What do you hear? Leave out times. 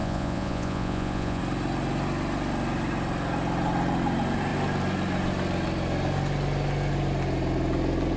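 BMW M3's twin-turbo straight-six idling with a steady low note while the car rolls slowly at walking pace.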